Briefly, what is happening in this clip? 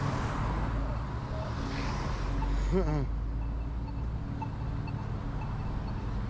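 Heavy tow truck's engine running.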